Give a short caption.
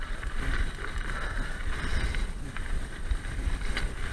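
Mountain bike riding fast over a gravel track: wind buffeting the microphone and a steady rushing tyre rumble, with short knocks and rattles from the bike over bumps.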